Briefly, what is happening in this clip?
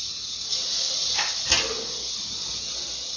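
Chana dal, urad dal, dried red chillies and curry leaves frying in coconut oil in a small pan: a faint, steady sizzle.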